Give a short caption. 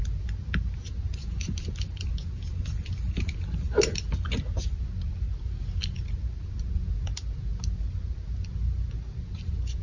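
Scattered light clicks and taps of small airsoft pistol parts being handled, with a steel pin punch knocking and scraping against a small black part, over a low steady hum.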